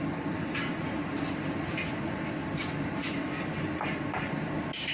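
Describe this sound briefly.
Kitchen clatter.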